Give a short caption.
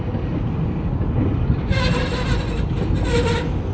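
Freight tank cars rolling slowly past on yard track during switching.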